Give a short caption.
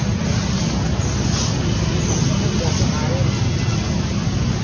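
Steady low rumbling background noise with a hiss over it, unbroken and without distinct events.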